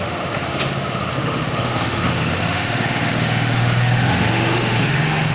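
Low, steady hum of a motor vehicle engine running, growing gradually louder through the middle and easing slightly near the end, with a couple of faint clicks.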